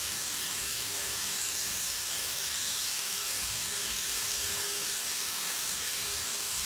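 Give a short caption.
Shay geared steam locomotives working a train, with loud, steady steam hiss.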